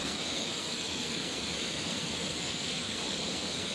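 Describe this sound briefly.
Water gushing out of a seawall outfall and splashing onto rocks and into the sea: a steady, unbroken rushing.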